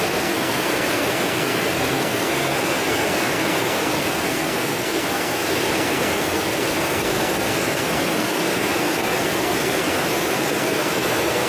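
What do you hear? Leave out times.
Heavy rain pouring steadily: a constant, even hiss with no let-up.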